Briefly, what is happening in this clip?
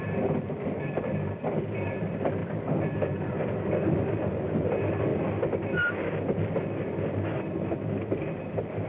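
Steady rumble and clatter of vehicles on the move, running without a break, heard on an old soundtrack that is dull and hissy.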